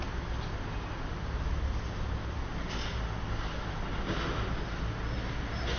Utena, Lithuania, building renovation
Building renovation works
Utenos rajono savivaldybė, Utenos apskritis, Lietuva, 10 August 2021